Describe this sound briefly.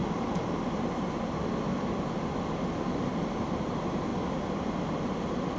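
Large ventilation fan running steadily, a constant rush of air, with a few faint ticks.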